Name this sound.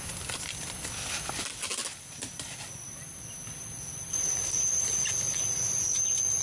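insect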